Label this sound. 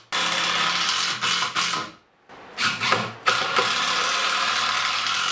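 impact driver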